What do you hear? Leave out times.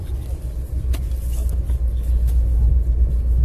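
Passenger train running at speed, heard from inside the carriage as a steady low rumble, with a few faint clicks.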